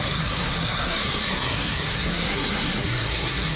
長濱村, Changbin Township - A small village in the morning
A small village in the morning, In the side of the road, Traffic Sound, Market, in the Motorcycle repair shop